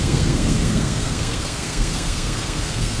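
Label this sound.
thunderstorm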